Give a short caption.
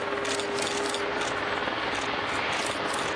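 Airbus A350-900's Rolls-Royce Trent XWB turbofan engines running at high thrust for the takeoff roll: a loud, steady jet roar with a held whining tone.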